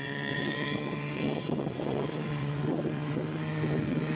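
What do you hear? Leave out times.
Snowmobile engine running at a steady pitch as it tows an inflatable banana boat, mixed with irregular rushing and knocking of the boat sliding and bumping over the snow.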